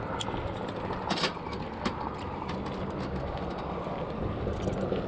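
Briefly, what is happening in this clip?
Mountain bike riding over rough trail: steady tyre and wind noise, with two runs of sharp rattling clicks from the bike over bumps.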